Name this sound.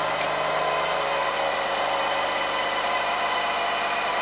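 motorcycle engine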